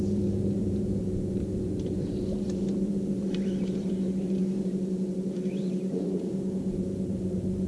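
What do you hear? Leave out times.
Bass boat's electric trolling motor humming steadily while the boat is worked along the bank.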